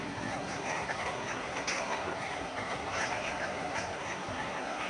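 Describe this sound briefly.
Wild birds chirping in short, scattered notes over a steady rush of river water.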